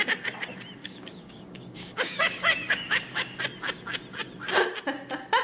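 A woman laughing in rapid, high-pitched bursts: a short bout at the start, then a longer one from about one and a half seconds in.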